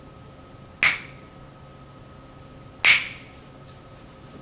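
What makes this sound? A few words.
hand clap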